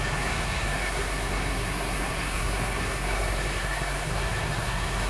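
Oshkosh M1120A2 HEMTT 8x8 truck's diesel engine running steadily while its hydraulic hook-lift arm pulls a flat rack up onto the truck.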